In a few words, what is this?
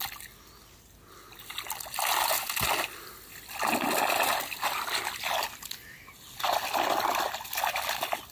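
water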